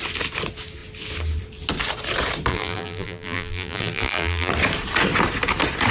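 Paper banknotes and clear plastic binder pockets rustling and crinkling as they are handled, in short scattered clicks and rustles that grow busier about one and a half seconds in.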